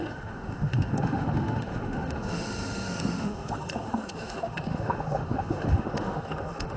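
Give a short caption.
Underwater sound of scuba diving heard through the camera housing: a diver's regulator breathing.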